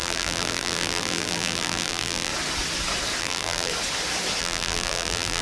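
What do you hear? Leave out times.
Steady rain, an even hiss of falling water that neither rises nor falls.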